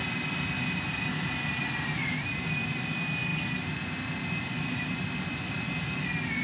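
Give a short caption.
Electric drive motors and gearing of a radio-controlled wheel loader running with a steady high whine over a low hum. The whine dips briefly in pitch several times as the loader drives and works its bucket.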